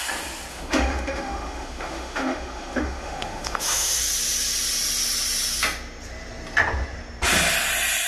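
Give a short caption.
Haas EC-630 horizontal machining center's automatic tool changer cycling.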